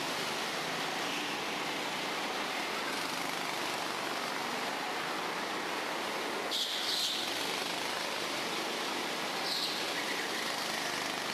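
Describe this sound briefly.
Several go-kart engines running flat out in a race, a steady dense drone.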